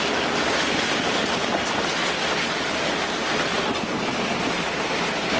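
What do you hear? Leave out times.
Industrial waste shredder running under load, its cutters crushing and tearing mixed waste with a dense, steady noise of many small knocks and rattles.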